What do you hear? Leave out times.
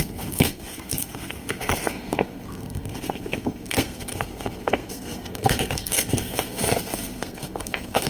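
Paper cut-out pieces being poked out of a craft activity sheet by hand: irregular sharp paper pops, tearing and rustling.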